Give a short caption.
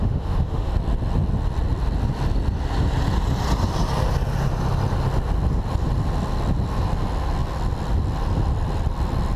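Steady rush of wind on the microphone of a camera riding on a road bike, mixed with city traffic noise from cars and motorbikes.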